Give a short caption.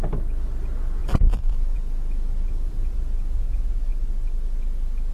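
Low steady rumble of a stopped car heard from inside its cabin.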